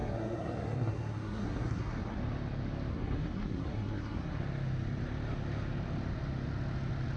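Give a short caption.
ATV engine running steadily at trail speed.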